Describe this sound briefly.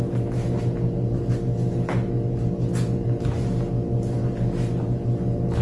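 Sharp snaps of a martial-arts uniform and footfalls on foam mats as a taekwondo form is performed. A few short, sharp snaps are spread through.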